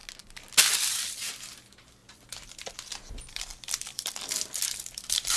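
Foil wrapper of a trading-card pack crinkling as it is handled and torn open, in irregular crackly bursts, loudest about half a second in and again near the end.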